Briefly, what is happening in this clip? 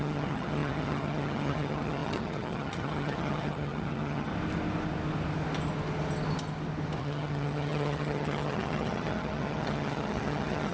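Heavy diesel engine running steadily at a loud, constant level, its low hum wavering slightly now and then.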